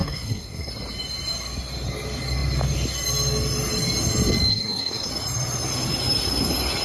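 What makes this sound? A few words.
cane train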